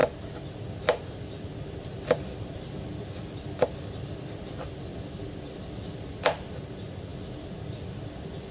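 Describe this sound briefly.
Cleaver chopping bell peppers on a plastic cutting board.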